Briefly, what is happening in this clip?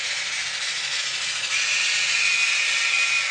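The on-board DCC sound of a model steam locomotive, a small speaker playing continuous steam chuffing as the locomotive runs around the track.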